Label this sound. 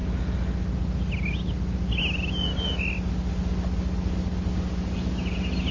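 bird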